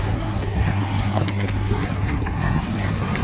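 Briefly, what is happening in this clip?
Lockheed Martin C-130J Super Hercules turboprop passing low overhead: a steady low propeller drone that holds without break. Light water lapping ticks sound on top.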